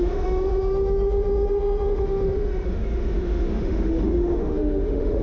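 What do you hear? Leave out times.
Electric indoor go-kart's motor whining under load, heard from the kart itself. The pitch holds high.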